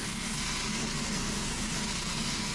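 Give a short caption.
Porterhouse steak sizzling steadily in a piping-hot cast-iron skillet, over a steady low hum.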